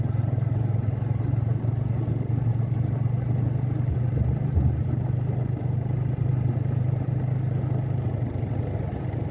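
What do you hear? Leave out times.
Motorcycle engine running steadily as it is ridden along.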